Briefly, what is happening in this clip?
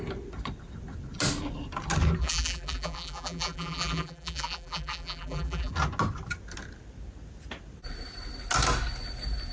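Irregular clicks, taps and knocks of small parts and hand tools being handled on a cassette deck during repair.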